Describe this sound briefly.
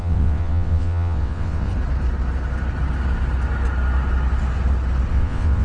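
Steady low road and engine rumble heard from inside a moving vehicle.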